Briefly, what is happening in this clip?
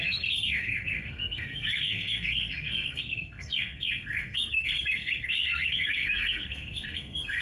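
Red-whiskered bulbuls singing.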